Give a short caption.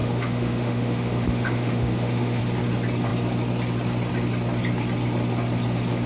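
Steady running of aquarium pumps and circulating water: a constant rush of water over a low, even hum, with a few faint clicks.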